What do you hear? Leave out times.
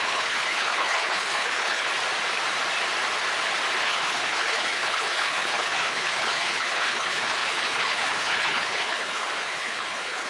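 Shallow stream trickling and splashing steadily over small moss-covered tufa (sinter) steps, with only a low flow of water.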